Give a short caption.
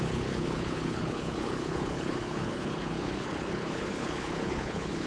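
Distant jet airliner engines at low taxi power.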